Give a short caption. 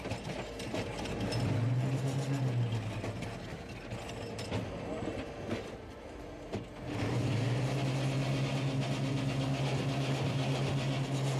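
Concrete block machine running a production cycle.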